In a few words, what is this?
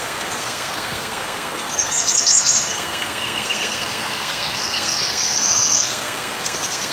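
bird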